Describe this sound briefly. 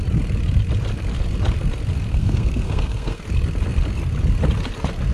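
Giant Trance full-suspension mountain bike riding down a grassy, stony ridge trail: a steady low rumble of wind and tyres, with scattered clicks and rattles from the bike.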